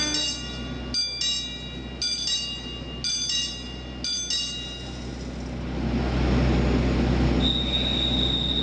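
A railway station genta (block-signal bell) struck about eight times in quick succession, each strike ringing: the warning that a train is about to pass. A low train rumble then swells, with a steady high squeal near the end.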